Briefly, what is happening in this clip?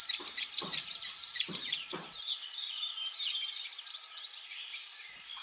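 Small birds chirping.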